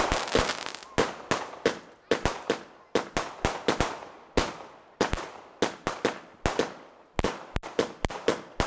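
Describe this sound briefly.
A multi-shot aerial firework cake firing.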